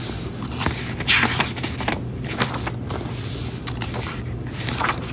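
Pages of a paper photobook being turned by hand: several soft swishes and rustles of paper, about one every second.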